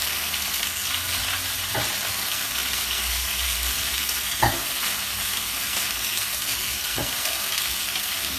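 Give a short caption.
Cod fillets sizzling steadily in olive oil in a frying pan.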